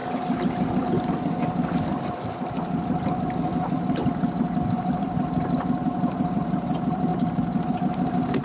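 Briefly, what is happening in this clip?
Small boat's Honda outboard motor running steadily at low revs, a steady hum with a higher note over it, as the boat creeps along at slow speed.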